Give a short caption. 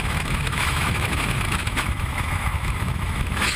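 Freefall wind rushing over a skydiver's camera microphone, a loud steady roar.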